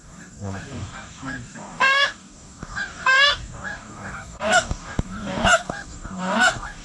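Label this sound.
goose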